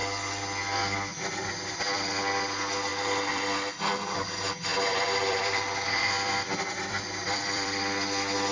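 CNC router spindle milling grooves into a wooden board with an end mill: a steady spindle tone over the noise of the bit cutting wood, with two brief dips about four and four and a half seconds in.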